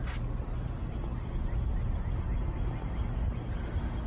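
One or two footsteps on concrete right at the start, then outdoor background made up mostly of a low, uneven rumble.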